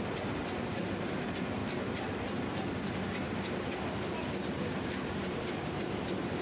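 Loud, steady din of a ship's diesel engine room with the machinery running, and a regular ticking about three times a second running through it.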